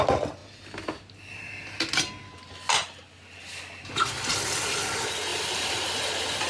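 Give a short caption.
Metal pots, lids and utensils clattering, with a few sharp knocks.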